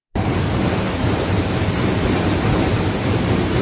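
Steady, even hiss of workshop noise around a CNC panel bender, starting a moment in, with no distinct knocks or tones.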